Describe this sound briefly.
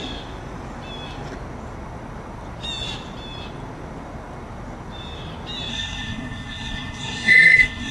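Small birds chirping in short, repeated high calls, with two loud, clear two-note whistles, each a higher note falling to a lower one.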